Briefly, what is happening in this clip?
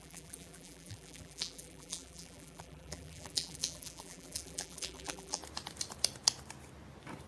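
Hands rubbing a sticky styling cream into hair close to the microphone.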